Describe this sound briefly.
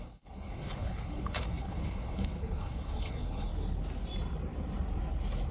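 Snap-fit clips of a Vivo Y22 phone's frame clicking free as a plastic opening pick is worked around the edge.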